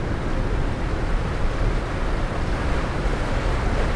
Annestown, Co. Waterford, Ireland - Annestown beach
Multiple recordings taken at various points along the beach. The Anne river enters the sea here; it can be heard at the start of the recording. Towards the end can be heard the sound of the waves sloshing beneath a concrete grille at the western end of the beach.